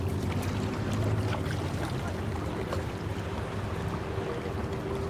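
Calm sea water lapping gently against low rocks in the shallows, with a soft steady wash and scattered faint little splashes. A steady low hum runs underneath.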